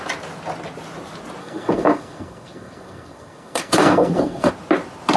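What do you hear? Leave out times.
Irregular clicks and knocks of parts being handled against the bare sheet-metal inner frame of a Ford Transit van's sliding door.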